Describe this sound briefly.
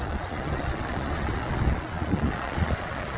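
Steady rushing noise of traffic and floodwater on a flooded street, with a few low thumps of wind buffeting the microphone.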